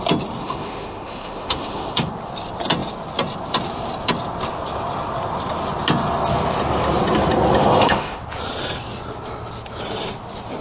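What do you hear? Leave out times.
Hand tools and metal parts worked at a Jeep Cherokee XJ front hub as its bearing bolts and backing plate are lined up. A dozen or so sharp, irregular metal clicks.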